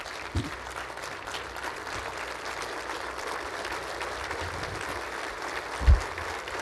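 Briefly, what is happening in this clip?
Audience applauding steadily.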